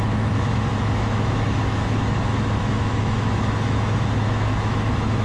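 Steady cruise-power drone of a Zenith STOL CH 701's 100-hp Rotax 912ULS four-cylinder engine and propeller in level flight, with a strong low hum.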